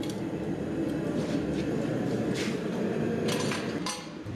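Metal-on-metal strikes and clinks of a blacksmith's hammer and tools on an anvil and hot steel, about six, irregularly spaced, over a steady low hum.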